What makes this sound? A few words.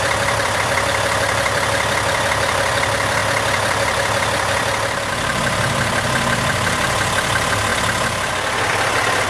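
truck engine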